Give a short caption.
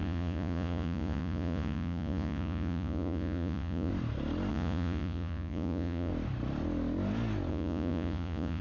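Dirt bike engine running hard under the rider's throttle.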